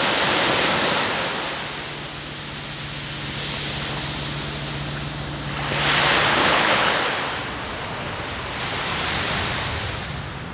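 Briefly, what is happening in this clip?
Small sea waves breaking on a sandy beach.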